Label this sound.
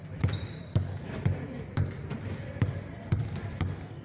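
basketball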